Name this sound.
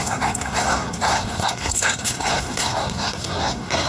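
dog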